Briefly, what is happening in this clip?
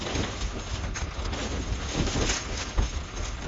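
Cut hedge branches rustling and crashing as armfuls are dragged and thrown off a trailer onto a green-waste pile, with irregular thuds and footsteps on the trailer's metal ramp.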